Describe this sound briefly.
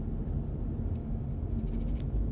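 Steady low road and engine rumble inside a moving car's cabin, with a few short, faint high ticks scattered through it.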